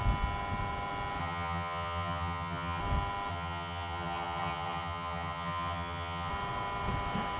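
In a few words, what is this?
hum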